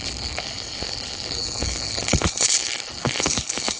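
Violet wand with a glass vacuum electrode running with a steady high-pitched hiss. From about halfway in come irregular sharp crackles, several a second, as sparks jump from the electrode to the chip implant it is touching.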